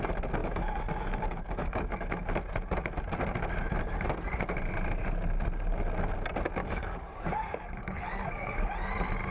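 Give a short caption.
Onboard sound of a Traxxas Rustler VXL RC truck driving hard on sand: the brushless motor's whine rising and falling with the throttle over a dense rush of tyre and sand noise.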